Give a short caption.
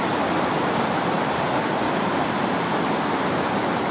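Mountain stream rushing over rocks beneath a footbridge: a steady, loud rush of white water.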